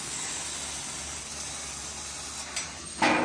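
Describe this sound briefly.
Laser cutting machine cutting 4 mm carbon steel: a steady hiss of assist gas blowing through the cutting head's nozzle.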